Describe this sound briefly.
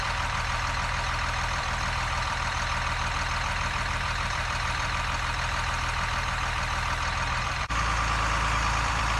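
John Deere 4960 tractor's six-cylinder diesel pulling a field cultivator under load.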